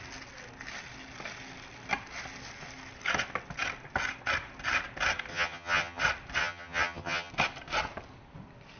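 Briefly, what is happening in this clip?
Carrot being grated on a handheld stainless-steel grater.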